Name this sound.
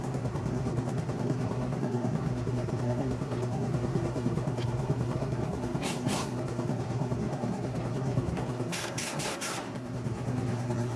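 power drill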